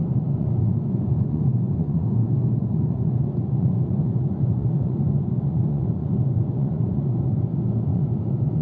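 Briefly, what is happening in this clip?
Steady cabin noise of a Boeing 777-300ER in flight, heard inside the passenger cabin: a constant low rush of airflow and engines that holds an even level throughout.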